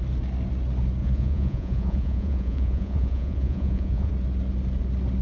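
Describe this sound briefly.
A car's engine running steadily, heard from inside the cabin as the car drives through deep floodwater, with water washing against the front of the car.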